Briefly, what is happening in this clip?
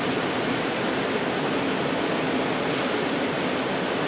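Hydromassage jets in a spa pool churning and bubbling the water: a steady, even rush of water.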